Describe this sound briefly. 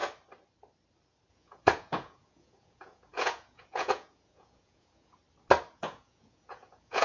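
A Nerf Recon Mark II spring-powered dart blaster being primed and fired over and over.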